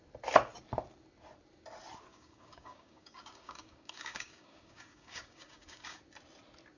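Chef's knife cutting a bell pepper on a wooden cutting board. Two sharp knocks of the blade on the board come about half a second in, followed by softer cuts and scrapes.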